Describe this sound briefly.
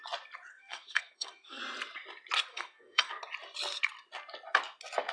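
Eating sounds up close: chewing and lip-smacking.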